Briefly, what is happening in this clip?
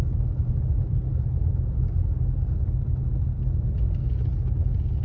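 Steady low rumble of a Subaru driving slowly on a snow-covered road, heard from inside the cabin.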